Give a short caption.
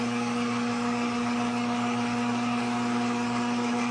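High-speed blender running.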